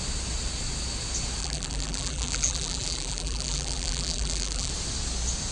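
Steady high-pitched chorus of insects trilling, with a few short, high chirps scattered through it.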